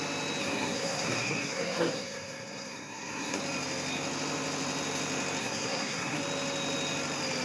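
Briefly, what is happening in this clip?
JCB backhoe loader running steadily while its backhoe arm works mud, a constant whine that wavers a little in pitch as the load changes.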